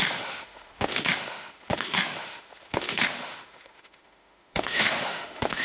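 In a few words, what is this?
rifle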